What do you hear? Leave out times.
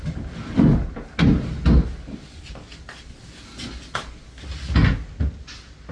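Rummaging through a bedroom cabinet.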